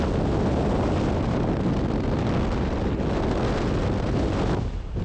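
Loud, steady wind rush buffeting the camera microphone at the open door of a jump plane in flight, in the slipstream outside the fuselage. About five seconds in, the higher part of the rush briefly drops away.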